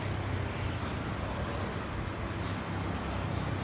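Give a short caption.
An engine running with a steady low drone.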